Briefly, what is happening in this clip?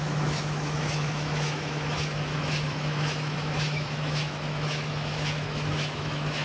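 Automatic toilet paper single-roll packing machine and its conveyors running.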